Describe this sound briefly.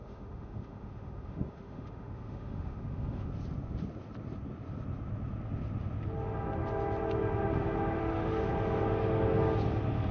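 Horns of approaching Norfolk Southern diesel freight locomotives sounding long, long, short, long, the crossing signal, over a rumble of engines and wheels that grows louder as the train nears. The last blast drops slightly in pitch as the lead unit reaches the listener.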